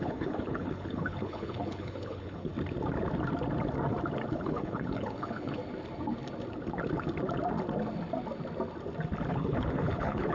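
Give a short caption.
Scuba regulator exhaust bubbles heard underwater.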